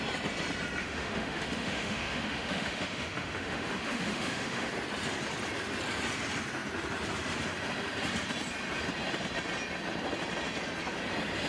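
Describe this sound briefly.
Freight cars of a slow manifest train (tank cars and covered hoppers) rolling past close by: a steady rumble and clatter of steel wheels on the rails, with a faint wavering high-pitched squeal from the wheels through much of it.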